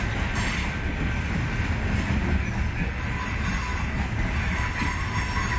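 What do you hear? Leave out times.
Loaded coal hopper cars rolling slowly past: a steady rumble of steel wheels on the rails, with a thin wheel-flange squeal on the curve that comes and goes.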